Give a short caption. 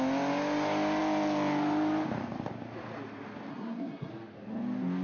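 BMW 3 Series cars driven hard on a dirt track, their engines held at high revs and rising and falling in pitch as the drivers work the throttle.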